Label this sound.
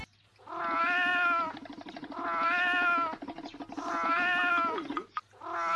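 wailing call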